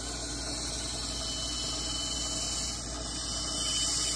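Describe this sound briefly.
Cabbing machine running, with an agate on a dop stick held against one of its grinding wheels.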